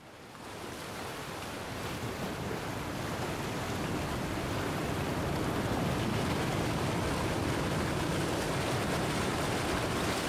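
Ocean surf rushing, a steady wash of breaking waves that fades in from silence and grows slowly louder.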